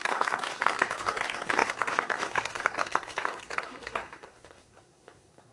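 Audience applauding, a dense spread of many hands clapping that thins out and dies away about four and a half seconds in.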